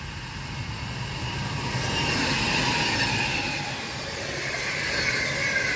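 Freight train passing close by at speed: a loud low rumble of wagon wheels on the rails, rising to its loudest about two to three seconds in, with thin high tones sliding slowly lower above it.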